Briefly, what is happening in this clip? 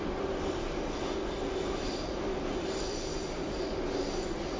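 Metro train running at speed, heard from inside the carriage: a loud, steady rumble with a constant hum from the running gear.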